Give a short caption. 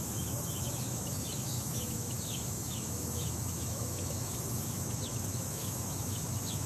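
Wind rumbling on the microphone, with a steady high-pitched insect-like drone and many short chirps or clicks over it.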